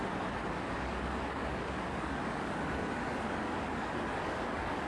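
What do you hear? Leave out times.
Street traffic noise: a steady rumble and hiss of road vehicles.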